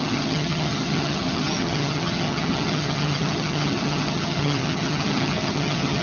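Steady low hum with an even hiss of outdoor background noise; no distinct events stand out.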